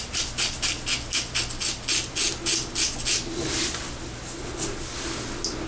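Leaf Twig razor with a Feather blade cutting lathered stubble in short quick strokes: faint crisp scrapes about four a second. They pause about three and a half seconds in, and a few more strokes come near the end.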